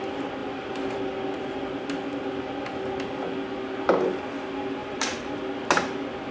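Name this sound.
bar clamp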